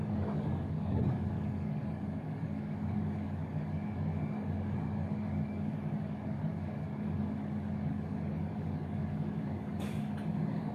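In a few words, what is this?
train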